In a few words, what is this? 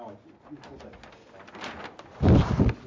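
paper rustling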